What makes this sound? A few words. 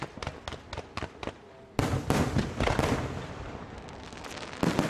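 fireworks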